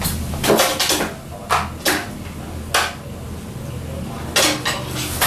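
A pet crow's beak and claws on its perch, making about seven sharp, irregular clacks and knocks. A steady low hum runs underneath.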